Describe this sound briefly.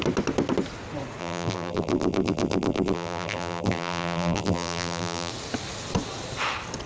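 Paintless dent repair tools working on a car door panel.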